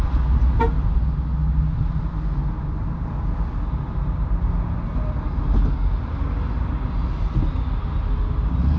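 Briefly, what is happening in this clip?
Steady low rumble of a stationary vehicle's engine idling, heard from inside the cab.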